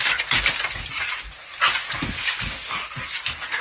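A boxer and an American Bully puppy play-fighting on a hardwood floor: claws scrabbling and clicking on the wood, with a few short, low growls and grunts.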